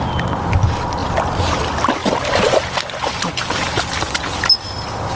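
A spaniel splashing and pushing through wet plants at a pond's edge: a run of irregular rustles and small splashes, with one sharper snap about four and a half seconds in.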